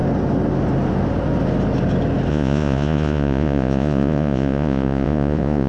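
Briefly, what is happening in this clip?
Riding lawn mower engine running steadily while mowing grass, a constant even hum with no change in speed.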